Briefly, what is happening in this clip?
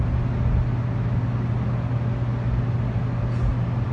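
A steady low hum that holds an even pitch and level throughout.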